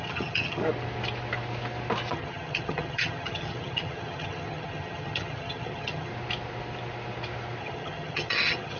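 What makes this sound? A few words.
cutlery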